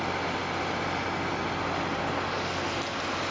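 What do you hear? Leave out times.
Engine of a wheeled grapple log loader running steadily while it handles wood.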